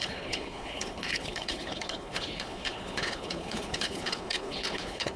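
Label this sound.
woodworking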